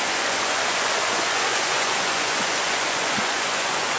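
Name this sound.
water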